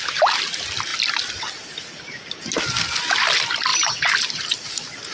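Water trickling and dripping in small scattered drips and splashes, with a few faint short chirps.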